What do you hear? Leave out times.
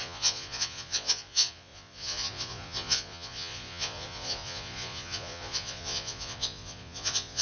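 Scattered light metal clicks and taps as a bolt is worked through a metal shark fin and screwed by hand into a rivet nut in a motorcycle swing arm.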